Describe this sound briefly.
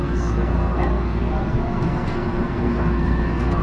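TTC H6 subway car running on steel rails through a tunnel: a steady rumble of wheels and motors with a constant hum.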